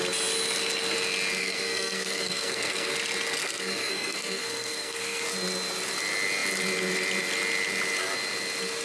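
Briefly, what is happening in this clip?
Insignia bagless upright vacuum cleaner running while sucking up sand. Its motor gives a steady whine over the rushing hiss of air and grit.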